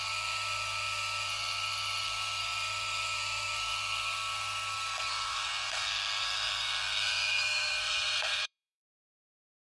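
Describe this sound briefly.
Kemei KM-1931 hair trimmer's motor and T-blade running with a steady buzz, at about 4,770 rpm.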